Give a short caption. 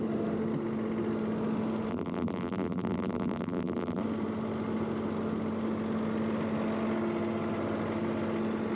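John Deere 3046R compact tractor's three-cylinder diesel engine running at a steady speed while the loader moves snow.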